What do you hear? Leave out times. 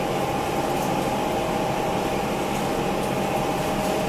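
A kitchen appliance fan humming steadily, with a faint steady whine over an even whir.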